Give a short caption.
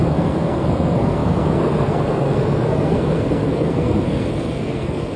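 Steady rumble of jet aircraft engines.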